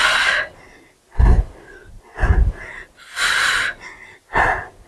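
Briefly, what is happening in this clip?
A woman's heavy, laboured breathing from the exertion of dumbbell split squats.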